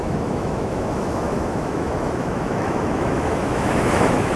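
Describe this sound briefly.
Ocean surf rolling in on a sandy beach: a steady wash of waves.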